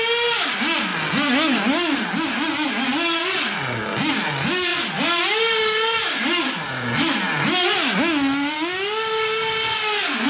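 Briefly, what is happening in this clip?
Losi 8ight RC buggy's small nitro engine revving up and down again and again as the car is throttled and slid around on smooth concrete.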